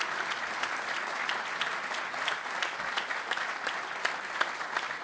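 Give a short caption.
Audience applauding steadily: a dense patter of many hands clapping at once.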